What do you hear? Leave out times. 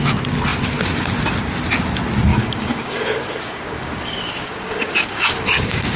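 A Yorkshire terrier sniffing along the grass.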